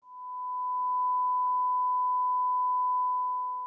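A steady sine-wave audio test tone with a fainter tone an octave below it. It swells in over about a second and fades out near the end, a line-up test of the internet radio stream.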